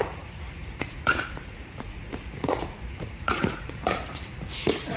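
A pickleball rally: paddles hitting the plastic ball with sharp pops, about eight in five seconds, unevenly spaced.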